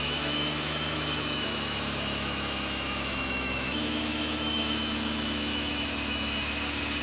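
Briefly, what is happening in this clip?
Electric rotary polisher running steadily, buffing a boat's gelcoat hull to take off oxidation.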